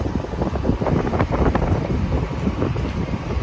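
A loud, uneven low rumble of wind on the microphone mixed with street and vehicle noise.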